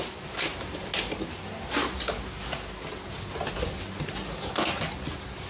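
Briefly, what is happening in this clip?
Cardboard box being opened by hand: a tape seal peeled off and the flaps pulled open, heard as scattered short rustles, scrapes and knocks of cardboard.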